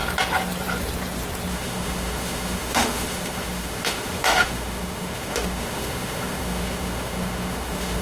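Sliced beef sizzling steadily in a frying pan, with a handful of sharp clinks of a metal utensil against the pan.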